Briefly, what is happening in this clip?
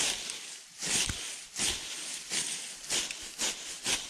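Long grass rustling as it is grabbed and pushed aside.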